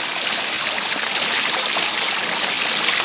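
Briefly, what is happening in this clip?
Cast stone three-tier fountain running: water jets from lion-head spouts and spills from the upper bowl, splashing steadily into the basin below.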